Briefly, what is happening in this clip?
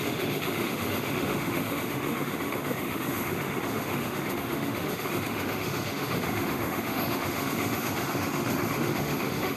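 Engine of a portable drum concrete mixer running steadily, with a fast, even pulse.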